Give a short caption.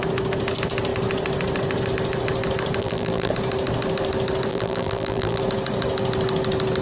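A small model steam traction engine running and driving itself along, with a rapid, even mechanical clatter and a steady faint hum underneath.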